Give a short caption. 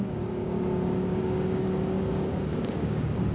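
Audi S8's 5.2-litre V10 heard from inside the cabin, pulling at full throttle at around 240–256 km/h over steady wind and tyre noise.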